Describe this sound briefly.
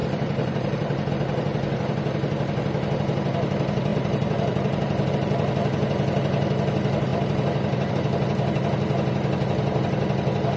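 Usha Janome Memory Craft 450E computerized embroidery machine stitching steadily at about 700 stitches a minute, a fast, even mechanical clatter of the needle.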